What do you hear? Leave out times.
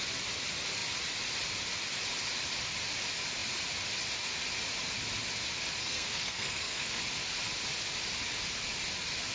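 Hailstorm: hail and rain pelting the street and building fronts in a steady, dense hiss.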